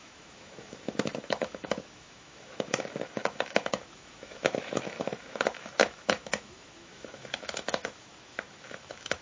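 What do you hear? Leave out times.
Fingers and long fingernails raking across the plastic ball-tipped pins of a paddle hair brush: an irregular stream of quick clicks and scratchy rustles as the pins flick back.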